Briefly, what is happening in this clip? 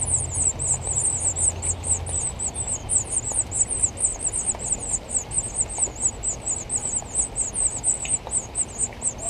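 Nestlings begging in the nest as the parent feeds them: a continuous, high-pitched chorus of rapid, thin cheeping that pulses in loudness.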